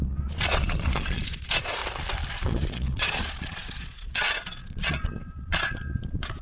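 Steel-bladed shovel digging into stony ground: the blade chops and scrapes into the dirt and loose rock chips clatter, in about seven irregular strokes roughly a second apart. A steady low rumble runs underneath.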